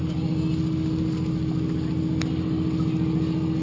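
A motor engine running steadily at an even speed, with a steady hum above it.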